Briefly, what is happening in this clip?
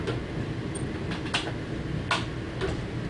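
Inside an Amtrak passenger car: the steady low rumble of the train running at speed on the rails.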